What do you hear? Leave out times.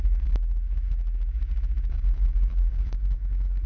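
PGO Bugracer 500i buggy: a few knocks.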